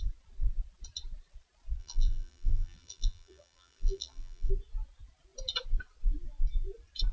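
Computer mouse button clicked repeatedly, about once a second. Each click is a quick press-and-release tick pair with a dull low thump beneath it.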